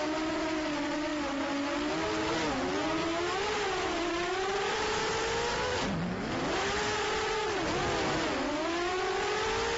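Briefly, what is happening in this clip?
Electric motor and propeller of a radio-controlled aircraft, heard loud and close from its onboard camera, whining with a pitch that rises and falls constantly as the throttle changes, with deep dips several times.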